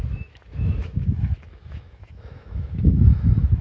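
Cattle munching feed from a trough close by: irregular low chewing sounds in bursts, near the start, around a second in and about three seconds in.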